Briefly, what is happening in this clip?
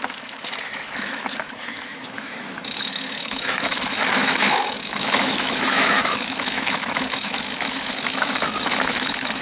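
Mountain bike ridden over a rough dirt forest trail: continuous rattling and clicking of the bike over roots and stones.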